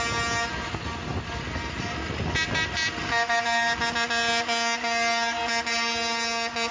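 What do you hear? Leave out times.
Air horns of a line of concrete mixer trucks honking over diesel engine rumble.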